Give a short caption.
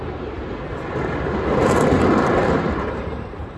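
Jet noise from an F-22 Raptor's twin Pratt & Whitney F119 turbofans as it flies overhead and pulls into a steep climb.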